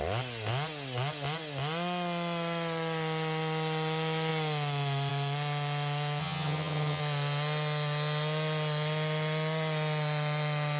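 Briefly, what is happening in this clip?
Stihl chainsaw idling.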